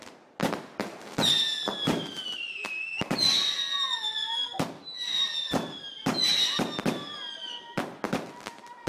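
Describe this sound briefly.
Garden fireworks going off in quick succession: many sharp bangs and crackles.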